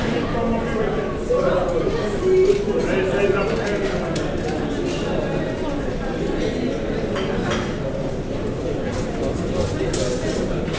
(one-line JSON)
{"title": "Centre, Ottignies-Louvain-la-Neuve, Belgique - University restaurant", "date": "2016-03-11 13:01:00", "description": "The noisy ambience of an university restaurant. Students can find here cheap but good foods.", "latitude": "50.67", "longitude": "4.61", "altitude": "117", "timezone": "Europe/Brussels"}